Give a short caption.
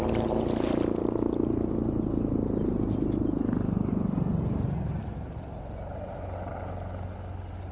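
Motorboat engine passing by.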